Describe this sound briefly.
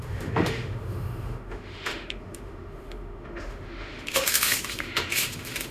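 Metal plumbing fittings being handled: scattered clicks and clinks.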